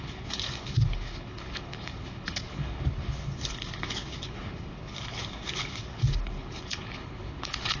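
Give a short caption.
Trading cards being handled and sorted on a table: light rustling and sliding of card stock with scattered small clicks, and a few soft thumps.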